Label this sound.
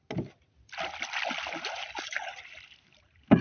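water splash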